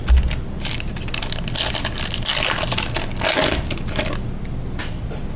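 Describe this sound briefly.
Foil wrapper of a Panini Prizm Draft Picks football card pack being torn open and crinkled.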